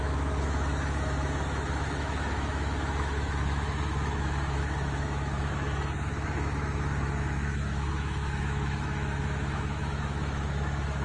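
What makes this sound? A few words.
diesel engine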